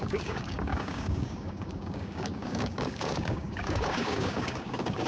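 Netted lobster pot being hauled up over the side of a small boat, sea water splashing and dripping off it, with several sharp knocks as the pot's frame strikes the boat. Wind is on the microphone throughout.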